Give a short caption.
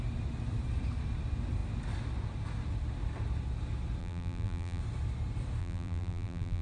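Steady low rumble with wind and rushing sea heard aboard a loaded container ship pitching through heavy seas.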